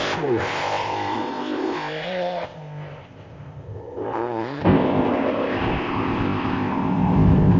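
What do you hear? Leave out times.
Rally car engines at full throttle with gear changes.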